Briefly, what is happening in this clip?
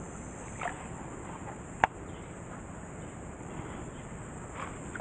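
Cicadas in the lakeside trees, a steady high-pitched drone, broken by a handful of sharp knocks and clicks.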